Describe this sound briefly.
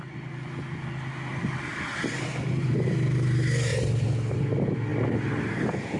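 A motor vehicle passes on the road alongside.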